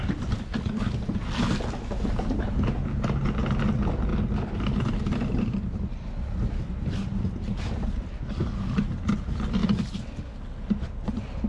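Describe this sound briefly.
Front-load garbage truck engine running under load, its pitch shifting as the truck works to pull a dumpster out through heavy snow, with scattered knocks and clanks.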